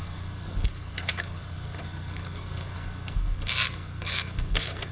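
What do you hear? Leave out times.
Ratchet wrench clicking in short runs, with light metal clinks, as the 10 mm bolts of a newly fitted throttle body are run in. A steady low hum runs underneath.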